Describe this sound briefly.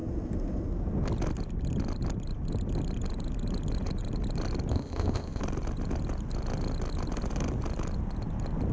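Wind rumbling on the microphone of a handlebar-mounted camera on a moving bicycle, with road noise from the tyres.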